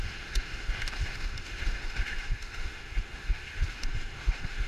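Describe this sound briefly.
Mountain bike descending a dirt singletrack at speed: wind buffeting the microphone, knobby tyres rolling over dirt and the bike rattling, with scattered sharp knocks as it hits bumps.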